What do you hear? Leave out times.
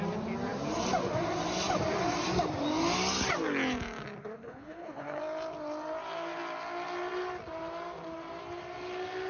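Drift cars sliding sideways under power, engines at high revs and tyres squealing.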